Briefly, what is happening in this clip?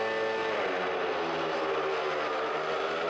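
Three speedway bikes' 500 cc single-cylinder methanol engines racing round the track, their pitch rising and falling as they go through the bends and straights.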